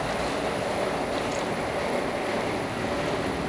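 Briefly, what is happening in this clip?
Steady background noise, an even low hum with no speech and no distinct events.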